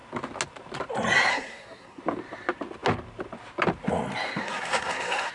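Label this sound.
glove box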